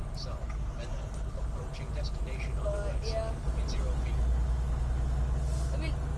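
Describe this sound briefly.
Steady low rumble of engine and road noise inside a vehicle's cab while driving at highway speed.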